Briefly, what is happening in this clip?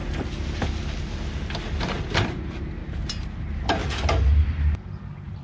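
A loaded wheelbarrow knocking and rattling as it is pushed up a wooden plank and tipped.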